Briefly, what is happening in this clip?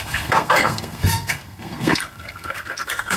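Metal spoon scraping and clinking against a stainless steel bowl and a steel murukku press as sticky rice-flour dough is scooped out and packed in.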